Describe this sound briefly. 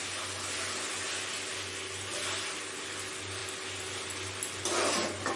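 Mutton frying in spice paste in a nonstick kadai, with a steady sizzle, while a metal spatula stirs and scrapes the pan. The spatula knocks against the pan in scattered clicks. This is the kosha stage, the meat being browned in the masala.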